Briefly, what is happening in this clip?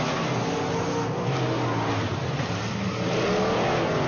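Several dirt-track limited modified race cars running laps together, loud and continuous, their engines rising in pitch as they accelerate and falling as they back off, the notes of different cars overlapping.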